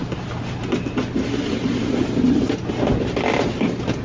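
Ballpoint pen tip scratching and poking through packing tape on a cardboard box, with a few short scrapes and snaps that come closer together near the end.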